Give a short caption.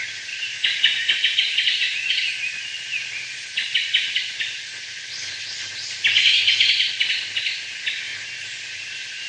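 Japanese thrush (Turdus cardis) giving its short "cho, chot, chot" calls, sometimes spaced out and sometimes in quick runs.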